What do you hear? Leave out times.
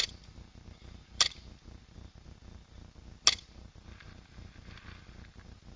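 Airsoft guns firing single shots.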